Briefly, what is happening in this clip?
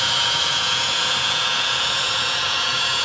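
H0-scale PIKO BR 612 Regioswinger model railcar running slowly with its ESU LokPilot V4 sound decoder on. It gives a steady, hissy, high whine through its small speaker, which slowly fades and drops a little in pitch as the model moves away.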